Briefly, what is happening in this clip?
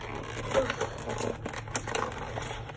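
Plastic blister toy packaging crinkling and crackling in the hands as it is pulled open: a run of irregular small clicks and rustles.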